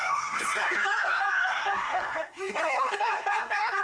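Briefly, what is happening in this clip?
Two men laughing hard.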